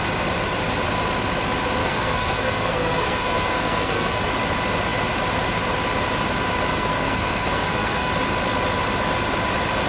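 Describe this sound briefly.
Fire trucks' engines running steadily: a constant, even drone with a faint steady whine over it.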